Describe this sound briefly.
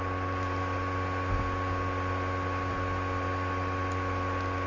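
A steady electrical hum over a low noise floor, made up of several constant tones.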